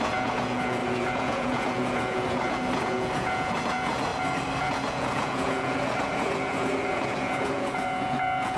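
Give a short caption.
Two JR 115 series electric trains run past one after the other.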